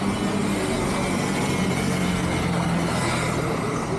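Street traffic noise: a motor vehicle's engine hums steadily at a low pitch over an even background hiss.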